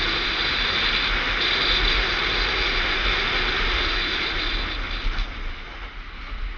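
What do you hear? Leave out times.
Skis hissing and scraping over groomed snow during a downhill run, mixed with wind rumbling on the camera's microphone.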